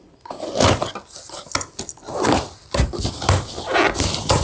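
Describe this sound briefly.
Cardboard packaging being handled and opened: irregular rustling and scraping with several sharp knocks and thumps.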